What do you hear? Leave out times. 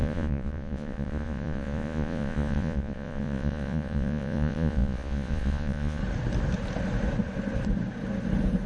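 Wind rushing over the microphone of a bicycle-mounted camera moving at race speed in a pack of riders: a steady low rumble that rises and falls slightly.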